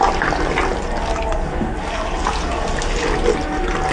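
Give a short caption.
A spatula stirring penne pasta through thick cheese sauce in a pan: continuous wet stirring with irregular short knocks.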